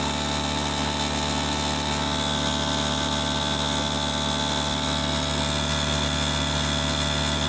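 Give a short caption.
Refrigerant recovery machine running.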